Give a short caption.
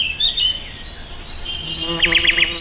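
A flying insect buzzing, coming and going in several passes.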